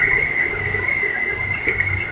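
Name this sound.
scissors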